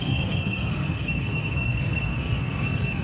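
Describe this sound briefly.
Steady high-pitched insect drone holding two constant tones, with a couple of brief louder bursts of higher chirring and a few short chirps over a low rumble.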